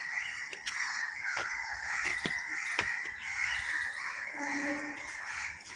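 Many crows cawing together in a continuous harsh chorus, with a few sharp clicks.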